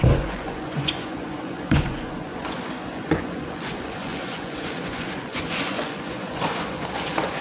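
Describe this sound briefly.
A plastic cup of iced drink set down with a loud thud on a wooden table.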